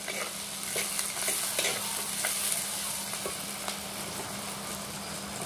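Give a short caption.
Oil sizzling steadily in a clay pot as onion, green chilli, curry leaves, mustard and fennel seeds fry, with scattered crackles and the scrape of a wooden spatula stirring. This is the tempering stage, with the seeds left to fry well before the meat goes in.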